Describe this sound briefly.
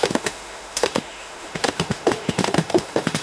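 Barbasco vine roots being struck over and over.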